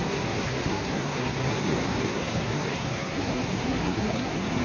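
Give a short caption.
Floodwater pouring over a concrete dam spillway in a steady, loud rush of churning white water; the spillway is running very high after heavy rain.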